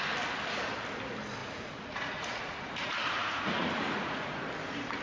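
Ice hockey game sound in a rink: a steady noisy din with a few sharp knocks and voices in the background.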